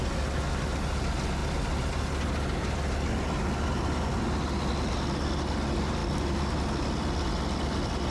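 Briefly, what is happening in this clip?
Massey Ferguson 86 combine harvester running steadily while cutting wheat: a constant, loud, low engine drone with machinery noise that does not change.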